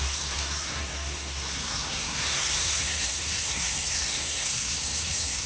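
Aerosol spray-paint can spraying in a continuous hiss, its tone wavering as the can is swept across the surface, over a steady low hum.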